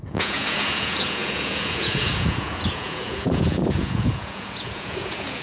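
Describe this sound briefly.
Domestic pigeons at a rooftop loft: wings flapping and cooing.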